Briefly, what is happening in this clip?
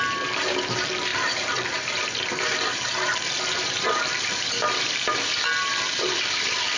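Whole spices (cumin seeds, cinnamon, cardamom) sizzling and frying in hot oil in an aluminium pot as they are stirred.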